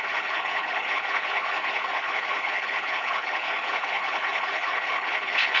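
Econami diesel sound decoder in an HO-scale model switcher playing a diesel engine idling steadily, heard faintly through its small cell-phone speaker. A few quick clicks come near the end.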